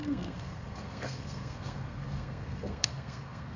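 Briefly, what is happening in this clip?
Metal wire whisk clinking and tapping against a mixing bowl in a few short clusters, over a steady low hum.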